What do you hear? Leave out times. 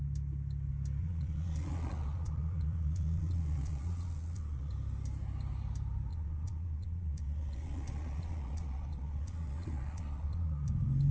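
Honda Accord 3.5-litre V6 with the muffler deleted, running at steady low revs.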